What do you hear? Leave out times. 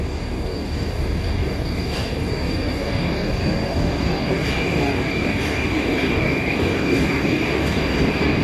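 Moskva-2020 (81-775/776/777) metro train standing at a station platform: steady low hum and rush of its onboard equipment.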